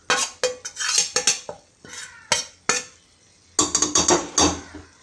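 Steel spoon scraping and clinking against a steel plate and the inside of a pressure cooker as ground coconut paste is scooped into cooked green gram. A run of quick scrapes and taps, with a brief pause a little past halfway.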